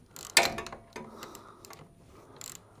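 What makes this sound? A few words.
ratchet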